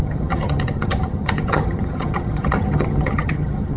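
Screwdriver turning a captive screw in the plastic cover plate of a motor starter, making a run of irregular light clicks as the screw is driven in.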